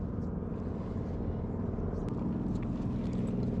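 Steady low engine drone, an even hum that holds without rising or falling, with one faint click a little past halfway.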